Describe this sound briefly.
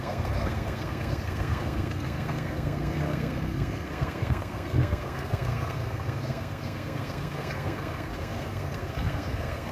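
Steady rush of a shallow, fast-flowing muddy stream running around wading legs.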